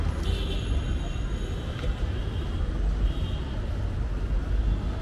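Street traffic background: a steady low rumble, with a few brief higher-pitched tones and faint clicks now and then.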